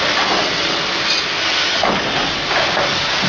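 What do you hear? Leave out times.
Automatic bucket-handle wire-forming machine running.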